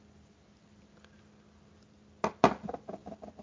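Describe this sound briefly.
Folding pocket knives being worked by hand.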